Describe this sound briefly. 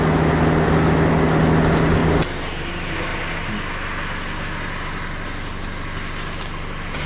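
Car engine and road noise heard inside the cabin while driving, with a steady low hum.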